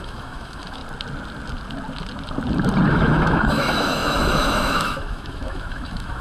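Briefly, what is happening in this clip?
Scuba diver breathing through a regulator underwater.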